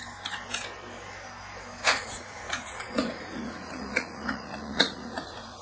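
Metal spatulas tapping and scraping on the frozen steel plate of an ice-cream-roll pan as the maple-syrup ice cream base is chopped and spread flat. Sharp, irregular clicks of steel on steel, the loudest about two seconds in and again near five and a half.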